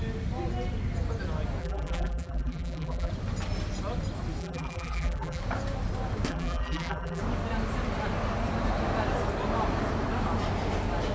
Schönenberg - Motorradtreff, Parkplatz / bikers place, parking
21.05.2009 beliebter rastplatz für motorradfahrer, insb. an wochenenden und feiertagen
popular resting place for bikers, esp. on weekends and holidays